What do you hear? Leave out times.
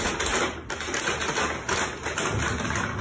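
Brown paper bag crinkling and scraping across a hardwood floor as a cat moves about with its head stuck inside it, in irregular rustles and clicks.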